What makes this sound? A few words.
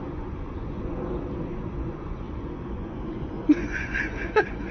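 dog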